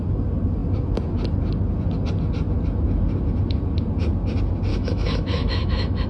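Cat's fur rubbing and brushing right against the phone's microphone: scratchy rustling and quick ticks over a steady low rumble, growing denser near the end.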